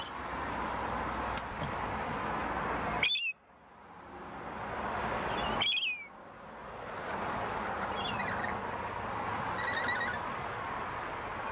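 Lorikeets giving several short, shrill squawks, the last a rapid stuttering series of notes, over a steady rushing background noise that cuts out suddenly twice and swells back over a couple of seconds.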